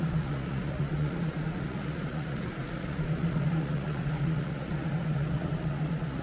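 Steady low hum of building ventilation, one unchanging drone over a broad hiss of moving air.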